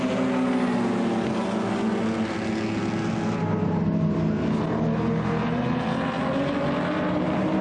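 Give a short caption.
Race cars' engines at full racing speed, the notes climbing and dropping as they rev through the gears and brake for corners, several engines overlapping at once.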